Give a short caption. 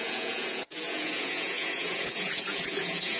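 Tap water running into a sink.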